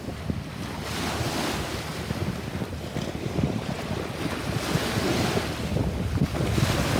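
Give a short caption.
Small sea waves washing in and out at the shoreline, the wash swelling and fading several times, with wind buffeting the microphone.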